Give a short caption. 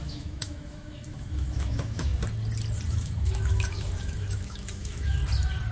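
Water splashing and dripping onto the potting soil of a bonsai as it is sprinkled by hand from a bucket, in many small irregular splashes.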